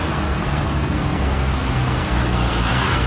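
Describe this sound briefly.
Road traffic.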